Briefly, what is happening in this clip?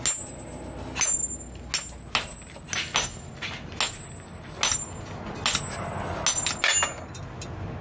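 Hammer blows on a steel drift set in the eye of a red-hot adze-axe head, each a sharp metallic strike, many with a high ringing after them.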